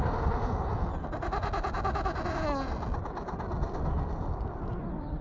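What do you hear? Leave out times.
Adélie penguin colony calling.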